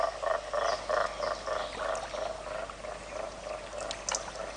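Frogs croaking in a swamp: a rapid pulsing call of about six beats a second that fades away over the first few seconds, with a few faint high chirps near the end.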